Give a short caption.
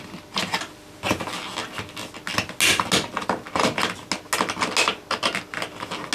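Irregular clicks, taps and scrapes of a white plastic dry-lining back box being worked in its plasterboard hole, its fixing tabs pushed in and pulled forward so they grip the board.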